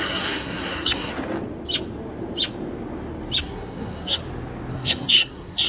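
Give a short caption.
Budgerigars chattering.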